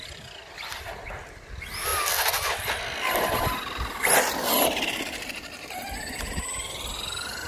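Radio-controlled monster truck's electric motor whining, rising and falling in pitch with the throttle as it is driven across tarmac, over tyre noise. The whine gets loud from about one and a half seconds in.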